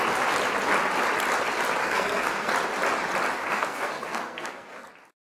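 Applause from a crowd, dense clapping that thins and fades, then cuts off abruptly about four and a half seconds in.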